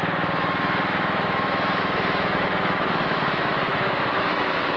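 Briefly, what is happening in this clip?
Walk-behind two-stage snow blower running steadily under load as it clears deep snow, its engine making a constant drone.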